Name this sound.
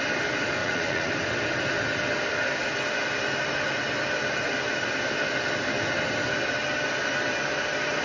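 hair dryer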